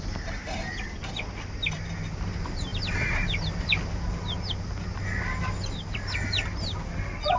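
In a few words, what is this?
chicken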